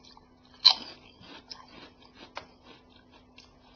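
A puffed prawn cracker bitten with one sharp crunch a little under a second in, then chewed with a run of small, crisp crunches.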